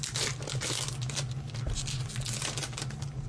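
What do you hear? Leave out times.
Pokémon trading cards and foil booster-pack wrappers being handled.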